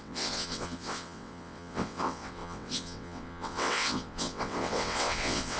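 Plastic shrink-wrap on a cardboard trading-card box being slit and torn off: scattered sharp clicks and scrapes, then a longer stretch of crinkling and tearing from about three and a half seconds in.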